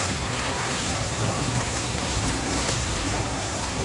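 Fountain jet of water falling and splashing steadily into a tiled pool, an even rushing noise.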